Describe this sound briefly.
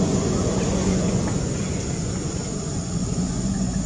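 Low, steady engine rumble.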